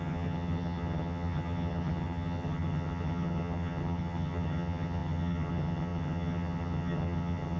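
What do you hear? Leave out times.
Steady car road and engine noise heard from inside the cabin while driving slowly.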